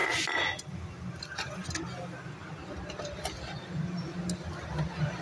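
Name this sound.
cookware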